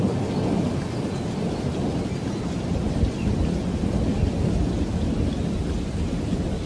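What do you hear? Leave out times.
Thunder rumbling and dying away over steady rain, the whole storm slowly growing quieter.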